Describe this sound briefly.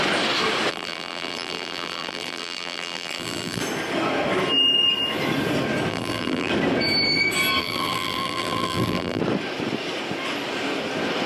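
Freight train of tank cars and autorack cars rolling steadily past: a continuous rumble and rattle of steel wheels on rail, with high-pitched wheel squeals.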